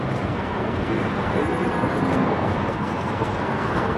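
Busy city street ambience: steady traffic noise with indistinct voices of a crowd mixed in.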